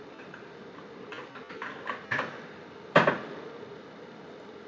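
Computer keyboard typing: a few scattered keystrokes between about one and two and a half seconds in, then one louder key strike a little after three seconds.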